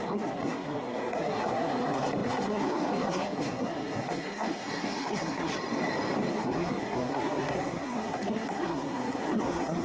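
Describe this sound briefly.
Narrow-gauge steam train: a run of separate knocks as the locomotive pulls away.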